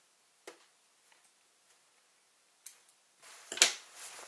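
Handling noise from hand-sewing work: a few light, sharp clicks, then rustling with one loud sharp knock near the end.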